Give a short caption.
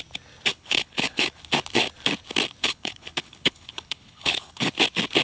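Multi-tool saw blade sawing into a wooden fireboard, cutting the ember notch for a hand-drill fire.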